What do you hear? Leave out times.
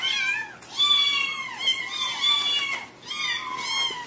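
Many kittens meowing at once: a continuous chorus of high, overlapping meows, each falling in pitch.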